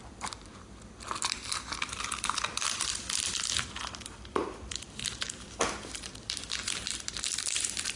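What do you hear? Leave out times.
Soft modeling clay being squeezed and torn out of plastic toy molds by hand, a crisp crackling and tearing in three bouts with short quiet gaps between.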